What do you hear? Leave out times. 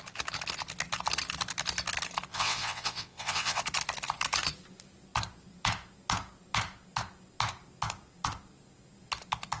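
Razer Huntsman V2 TKL mechanical keyboard with Gen 2 red linear optical switches and PBT keycaps.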